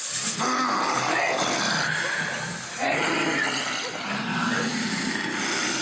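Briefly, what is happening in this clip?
Loud, rough roaring voicing a costumed dragon in a live performance.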